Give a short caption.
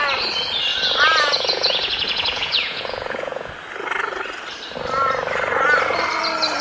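Wild birds chirping and trilling, with many short high notes, fast trills and sharp falling chirps.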